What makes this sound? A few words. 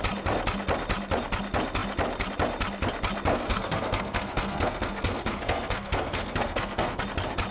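stationary engine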